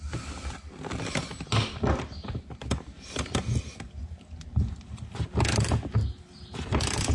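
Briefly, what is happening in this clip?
Hand ratchet with a socket clicking as it loosens the 15 mm nuts holding a car seat to the floor, in runs of rapid clicks with occasional knocks of the tool.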